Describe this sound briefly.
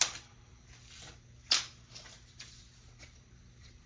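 Paper cards and dollar bills handled on a tabletop.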